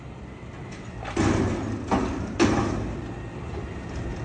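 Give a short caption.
Autocar ACX front-loader garbage truck's CNG engine running while the Heil Half/Pack's hydraulic arms hold a steel dumpster upside down over the cab to empty it. The dumpster bangs and clanks in several bursts.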